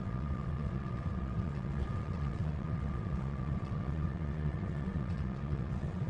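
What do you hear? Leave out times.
Volvo B7TL double-decker bus under way, heard from inside the lower deck: its six-cylinder diesel runs with a steady low rumble and a constant high whine, and there are a few light rattles from the body.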